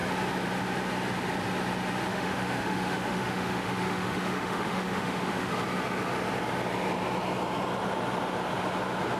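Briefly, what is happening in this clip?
Cessna 172's piston engine and propeller droning steadily in flight, heard inside the cabin with the rush of air over the airframe.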